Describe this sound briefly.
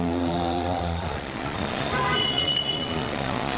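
Street traffic with a vehicle engine running and car horns tooting, along with some voices.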